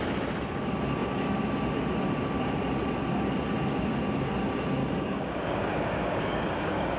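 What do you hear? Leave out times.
Rice-mill machinery running: a loud, steady mechanical din that changes character abruptly several times, with faint steady whines now and then.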